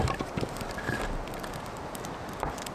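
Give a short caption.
Hatchet chopping small pieces of wood on a stump chopping block.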